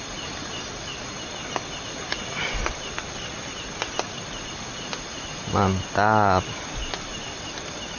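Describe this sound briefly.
Steady, high-pitched chorus of night insects, crickets among them, with a faint, rapidly repeating chirp beneath it. Scattered small clicks and taps come through now and then.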